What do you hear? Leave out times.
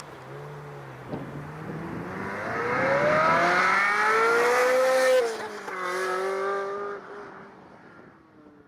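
A sports car's engine accelerating past.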